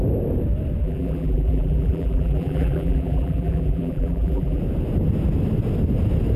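Airflow buffeting the microphone of a camera on a flying paraglider: a steady, loud low rumble of wind noise.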